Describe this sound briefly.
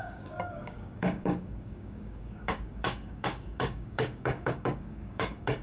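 Wooden mallet striking a carving chisel as it cuts into a wooden panel.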